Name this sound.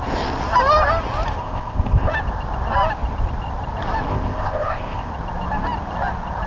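goose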